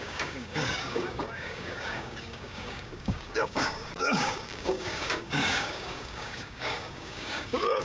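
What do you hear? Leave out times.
A soldier's grunts and hard breaths, coming in short bursts.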